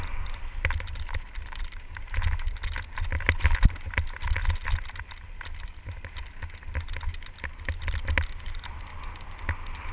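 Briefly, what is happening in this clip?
Mountain bike riding fast down a dirt trail: a constant low rumble of wind on the microphone, with tyres crunching over dirt and rocks and many irregular rattles and knocks from the bike over bumps.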